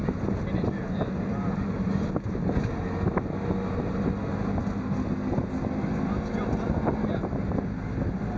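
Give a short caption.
Auto rickshaw's single-cylinder engine running while under way, heard from inside the open cab, its pitch stepping up and down with speed, over rough road and wind noise.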